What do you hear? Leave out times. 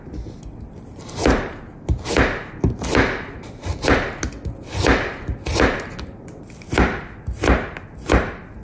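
Kitchen knife cutting a carrot on a cutting board.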